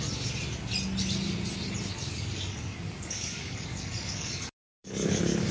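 Many caged songbirds chirping and twittering together, short high calls over a steady low rumble. The sound cuts out for a moment near the end, then comes back a little louder.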